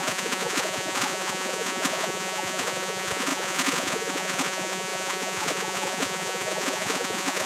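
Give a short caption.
Steady rush and splash of a small mountain stream tumbling over rocks.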